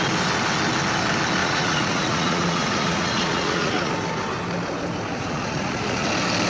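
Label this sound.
engine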